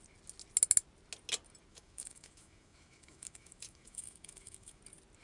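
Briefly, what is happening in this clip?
Aviation tin snips cutting rusty steel plate: scattered sharp metallic snips and clicks.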